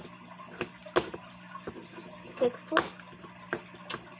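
Wooden-deck fingerboard with bearing wheels being flicked and landing on a plastic-covered tabletop during kickflip attempts: a string of sharp, irregular clacks, about seven in all, over a steady low hum.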